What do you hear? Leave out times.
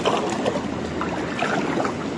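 Steady rush of a shallow, rocky creek, with sloshing splashes of legs wading through the water.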